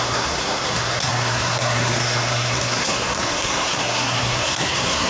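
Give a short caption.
HO-scale Auscision 48 class model diesel running on DC at low power: a faint, steady motor hum from a quietly running mechanism, with scattered light clicks from the wheels on the track.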